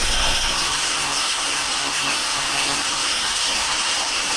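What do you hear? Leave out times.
Hot air rework station blowing a steady hiss of air through its nozzle, reflowing solder on a small surface-mount fuse being fitted to a PS4 motherboard. The hiss shifts in tone a couple of times.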